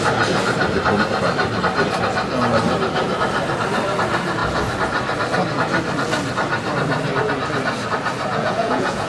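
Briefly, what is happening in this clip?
OO gauge model train running along the layout with a steady fast rattle, over the indistinct chatter of an exhibition-hall crowd.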